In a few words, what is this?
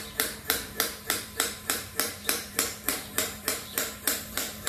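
clicking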